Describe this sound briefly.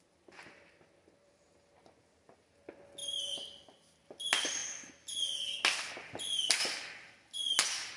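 Fireworks going off.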